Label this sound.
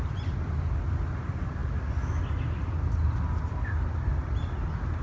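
bird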